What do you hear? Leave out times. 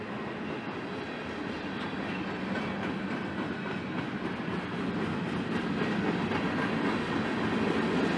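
Freight train cars of a mixed BNSF train rolling past at trackside: steel wheels clacking in quick rhythm over the rail joints over a steady rumble and rattle.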